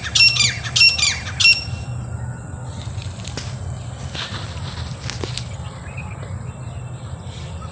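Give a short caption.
Grey francolin calling.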